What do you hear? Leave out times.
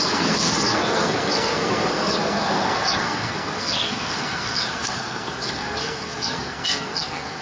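Small birds chirping in short, repeated calls over a steady background of outdoor noise.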